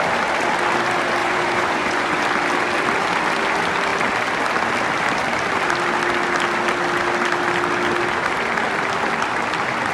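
Large stadium crowd applauding steadily, thousands of people clapping at once.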